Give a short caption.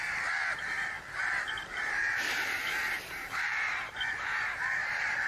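A flock of crows cawing, many calls overlapping one after another without a break.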